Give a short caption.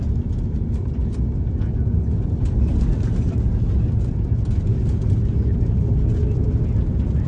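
Cabin noise inside a jet airliner on final approach and landing.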